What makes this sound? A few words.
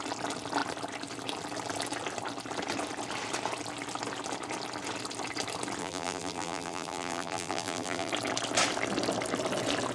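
boiling curry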